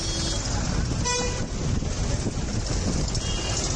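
Tractor engines running in a slow street procession, a steady rumble, with a vehicle horn held for under a second at the start and a short horn toot about a second in.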